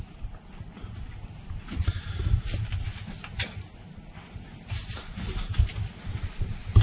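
Crickets chirping in a steady high-pitched trill, with faint low rustles and knocks of movement underneath.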